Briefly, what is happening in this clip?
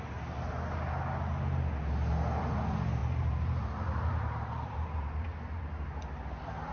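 Road traffic.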